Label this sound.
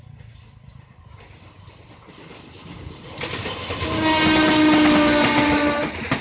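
train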